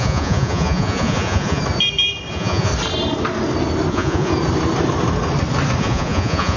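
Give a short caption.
Steady loud low rumble of street traffic, with voices underneath.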